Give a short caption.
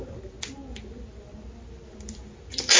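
Handling of a twist-up cushion lip tint pen: a few faint clicks.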